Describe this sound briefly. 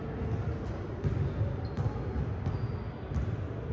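Basketball dribbling on a court: repeated irregular thumps over a steady background din.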